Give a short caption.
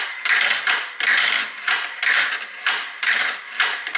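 Plastic marble run: a motorised chain-lift elevator runs with a steady whine while glass marbles click against its cups and the track.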